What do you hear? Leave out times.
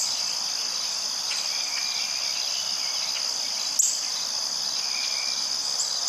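A steady chorus of crickets and other insects, a constant high trill.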